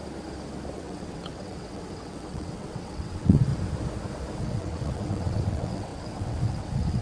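Night insects keeping up a steady high trill. From about three and a half seconds in, a low rumble starts sharply and swells and fades until near the end.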